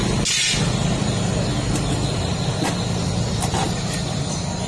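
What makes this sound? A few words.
wire brush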